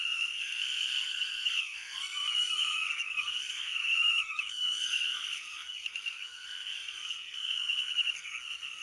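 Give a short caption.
Several young falcons screaming harsh, insistent food-begging calls as prey arrives at the nest, a sign of hunger and competition between the chicks.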